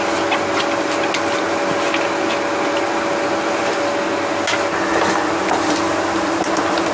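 Silicone spatula scraping a thick red sauce out of a plastic bowl and stirring it in a frying pan: scattered light clicks and taps, the sharpest about halfway through, over a steady hum.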